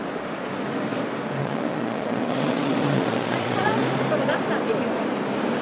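City street traffic: steady road noise from passing cars, with a vehicle's engine hum rising in the middle, and passers-by talking.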